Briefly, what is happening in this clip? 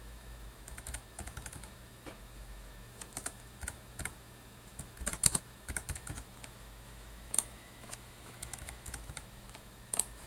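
Computer keyboard being typed on: quiet, irregular keystroke clicks in quick runs with short pauses between them, over a faint steady low hum.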